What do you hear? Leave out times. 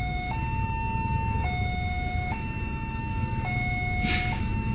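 Passenger train coaches passing at close range, wheels clattering over the rail joints, while a level-crossing alarm chimes a repeating two-note pattern.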